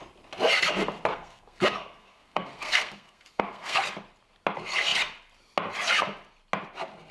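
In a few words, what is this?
hand plane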